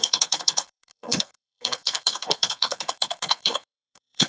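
Computer keyboard typing: a quick run of keystrokes, a short pause with a single keypress, then a longer run of about two seconds and one more keypress near the end.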